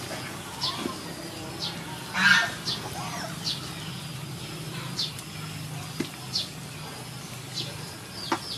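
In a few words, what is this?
waterfowl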